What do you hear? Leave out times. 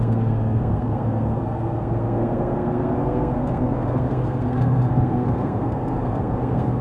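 BMW M3 E46's S54 straight-six engine pulling hard at track speed, its pitch climbing slowly and steadily.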